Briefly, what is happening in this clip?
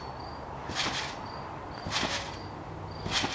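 Backyard trampoline being bounced on.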